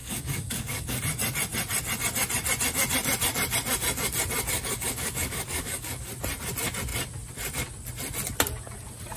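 Curved hand pruning saw cutting through the base of a thick bamboo stalk in rapid, even strokes. The strokes die away about seven seconds in, and a single sharp crack follows near the end.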